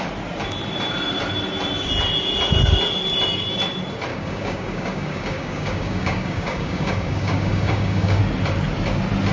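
A stuffed paratha frying in oil on a tawa, sizzling steadily while a wooden spatula turns and presses it. There is a single knock about three seconds in. A thin high whine comes and goes during the first few seconds.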